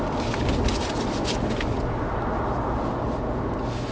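Steady road and engine rumble of a moving truck heard from inside its cab, with a few light clicks in the first two seconds.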